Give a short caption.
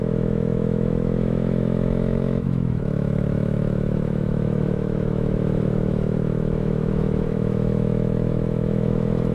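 A 2020 Honda Grom's 125 cc single-cylinder engine pulls up through the gears under way.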